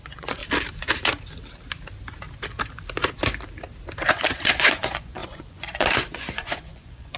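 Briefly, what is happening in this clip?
Plastic VHS clamshell case being handled: irregular clicks, taps and rustles.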